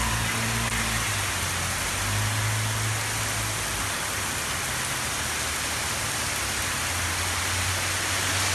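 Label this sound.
thunderstorm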